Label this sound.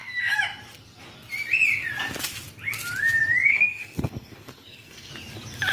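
rooster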